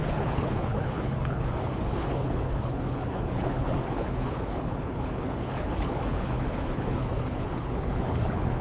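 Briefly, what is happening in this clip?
A large motor yacht running at speed, its engines giving a steady low hum under the rush of its bow spray and wake, with wind buffeting the microphone. The water noise swells a little as the yacht passes closest.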